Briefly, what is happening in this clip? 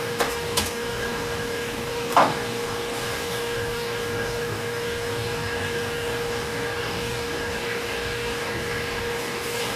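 Steady high-pitched whine from the energised servo drives of a direct-drive telescope mount.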